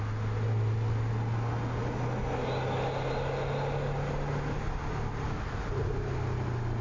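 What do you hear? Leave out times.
STI performance muffler on a Subaru SK5 Forester's 1.8-litre turbocharged flat-four, with the uneven-firing boxer rumble, as the car is driven hard around a track. The engine note holds.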